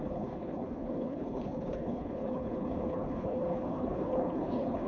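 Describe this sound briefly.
VL80k electric locomotive hauling a freight train as it approaches: a steady running hum with a single held tone, growing slowly louder.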